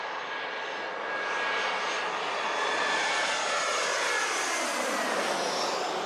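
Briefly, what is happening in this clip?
Two jet airliners on landing approach passing low overhead one after the other, each a swelling jet-engine noise whose whine slides down in pitch as the aircraft goes by; the first is an easyJet Airbus A319. There is an abrupt cut between the two passes.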